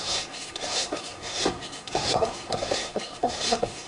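Threads of a telescope's primary baffle tube scraping and grinding as the tube is unscrewed by hand, in a run of short rasping strokes about two a second, one for each twist of the hand.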